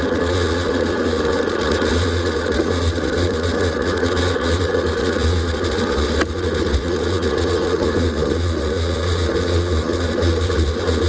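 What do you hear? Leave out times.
Loud, steady wind rush and low rumble on the microphone of a camera riding on a racing bicycle at speed.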